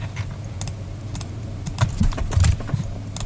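Computer keyboard typing and clicks: scattered light key clicks, with a short flurry about two seconds in, over a faint steady low hum.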